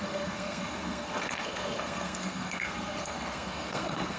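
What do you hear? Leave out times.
Small scattered clicks and taps of metal watch parts and repair tools being handled during a watch battery change, about five in all.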